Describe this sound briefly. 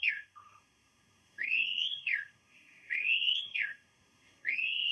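A caged Asian pied starling (pied myna) singing. It opens with a fast chattering run.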